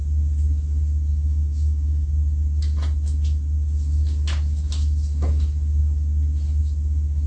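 Steady low hum with about half a dozen faint light clicks and rustles, mostly in the middle, from hands working among woody antler reishi (Ganoderma multipileum) fruiting bodies on a sawdust grow block.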